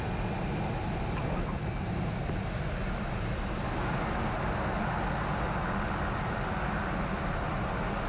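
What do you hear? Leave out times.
Pilatus PC-6 Porter's engine and propeller heard close up from a camera on the airframe during the landing roll, with a heavy low rumble of wind on the microphone. Thin high whining tones slowly fall in pitch as the engine winds down.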